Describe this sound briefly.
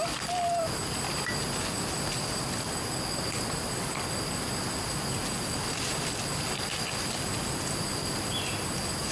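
Insects droning steadily in two high tones, with scattered light clicks and rustles of young macaques moving over dry leaves.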